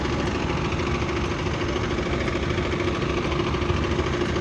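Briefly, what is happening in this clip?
Single-deck diesel bus engine idling with a rattle, its exhaust described by the uploader as slightly burst.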